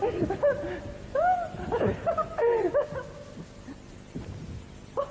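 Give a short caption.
A voice making yelping, whimpering and wailing sounds in quick sliding squeals, rising and falling in pitch.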